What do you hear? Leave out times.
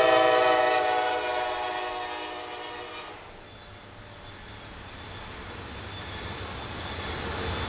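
Norfolk Southern EMD SD70ACe diesel locomotive approaching with its engine rumbling and sounding its air horn in several long blasts with a short one between them.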